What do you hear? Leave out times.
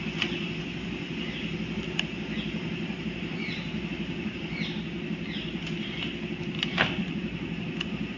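Steady low background hum, with a few light clicks from wire leads and a diode being fitted to the terminals of a small 12 V battery, plus faint short high chirps.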